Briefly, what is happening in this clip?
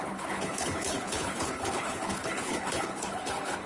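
'Feed the Pig' arcade game launching small balls.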